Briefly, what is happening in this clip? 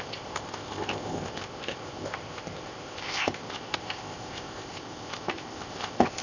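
Close-miked chewing of soft, buttery cheese bread.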